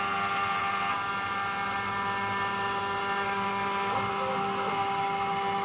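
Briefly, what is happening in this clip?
Homemade CNC router's 500 W spindle running with a steady whine as a 2 mm two-flute end mill cuts a profile through a wooden board at a 1800 mm/min feed. Several held tones shift in pitch a few times as the machine works.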